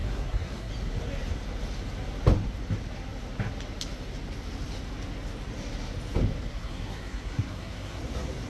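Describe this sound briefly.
Audi Q7 SUV pulling up and running with a low steady rumble.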